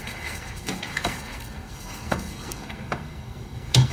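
A few faint, scattered clicks of the breaker bar's extension and socket as they turn out a freshly loosened 17 mm transmission fill bolt, with one sharp metallic click about four seconds in.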